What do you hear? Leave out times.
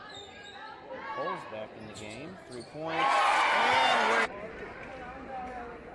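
Gym crowd cheering in three loud bursts, each cut off abruptly, with quieter crowd noise and voices in between.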